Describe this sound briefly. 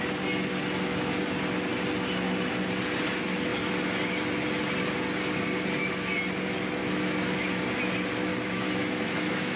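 Motorboat engine running at a steady speed, a constant drone, over the rush of churning wake water.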